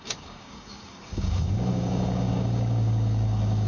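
Audi RS6 (C6) 5.0 V10 bi-turbo engine started from inside the cabin: a couple of clicks, then about a second in the engine catches with a sudden loud burst and settles into a steady idle.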